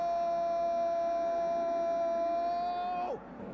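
A television football commentator's long held shout of "gol" on one steady high note, dropping away about three seconds in.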